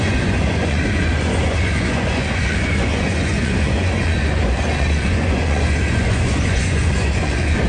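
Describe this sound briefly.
Freight cars of a Florida East Coast Railway train rolling past close by: a loud, steady rumble of steel wheels on rail, with a faint wavering high squeal over it.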